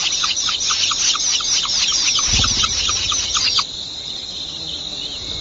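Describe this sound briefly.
Long-tailed shrike nestlings begging.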